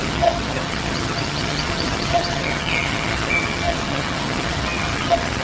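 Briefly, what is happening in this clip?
Nature ambience.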